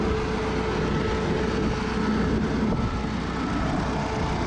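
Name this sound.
tractor engine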